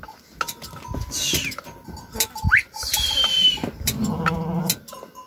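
A sheep bleats once, a wavering call about four seconds in, with scattered light clicks and a few short high whistles and chirps around it.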